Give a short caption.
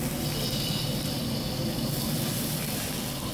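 Beef and horumon (beef offal) sizzling steadily on a wire grill over a charcoal burner.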